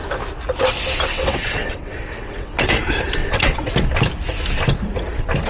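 Ratcheting clicks and metal knocks from a hand tool working the cab-mount bolt of a pickup truck, loosening it so the cab can be raised for a shim washer. The clicks come irregularly, with the sharpest knocks in the second half.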